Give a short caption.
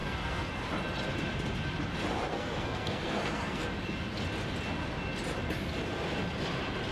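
Union Pacific freight train's cars rolling through a grade crossing: a steady, unbroken rumble of steel wheels on rail.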